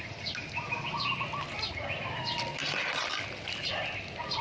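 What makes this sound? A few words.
bird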